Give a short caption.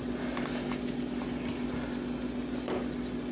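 A steady low hum throughout.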